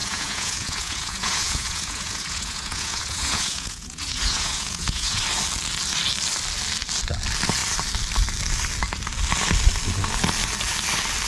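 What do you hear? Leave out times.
Thick-cut bacon sizzling steadily in a hot black pan, with now and then a sharp click of tongs and a knife against the pan as it is cut.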